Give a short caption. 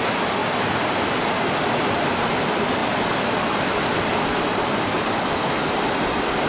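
Steady rush of water from a rocky mountain stream cascading over boulders and a waterfall pouring into a pool.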